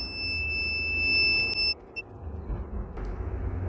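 Luminous home inverter's low-battery alarm: a steady high-pitched whistle that cuts off suddenly about two seconds in as the inverter shuts down on a run-down battery, followed by one short chirp. A low hum runs underneath.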